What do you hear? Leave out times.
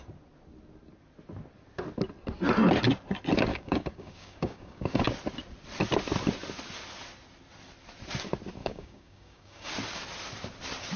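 Clatter and knocks of objects being handled in a small room, with two short spells of hiss.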